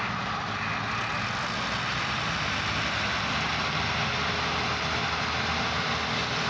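Several tractor diesel engines running together under heavy load, straining to pull a loaded sugarcane trolley that is stuck in soft ground. The sound is loud and steady throughout.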